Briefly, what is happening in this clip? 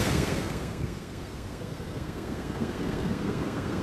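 Rough sea surf breaking and washing over shoreline rocks.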